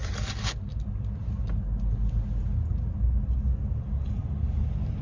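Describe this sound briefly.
Steady low rumble of a car idling, heard inside the cabin.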